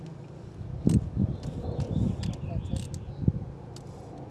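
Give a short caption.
Hands working the plastic bonnet of a Rain Bird 100-HV sprinkler valve as it is reassembled.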